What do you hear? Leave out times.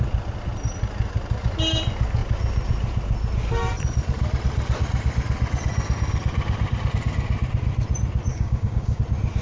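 Royal Enfield Classic's single-cylinder engine running at idle with a steady low beat.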